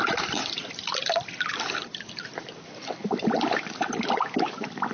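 A Rottweiler lapping and splashing at swimming-pool water with its mouth, a run of uneven wet slurps and splashes.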